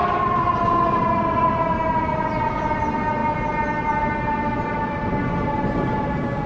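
Siren of a 2015 KME Severe Service fire engine sounding while it responds, its pitch falling slowly and steadily throughout. A hiss fades out in the first moment.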